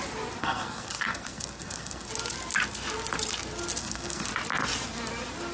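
A housefly buzzing on and off close to the microphone, with a few small sharp clicks of jewelry being handled: about a second in, near three seconds and near five seconds.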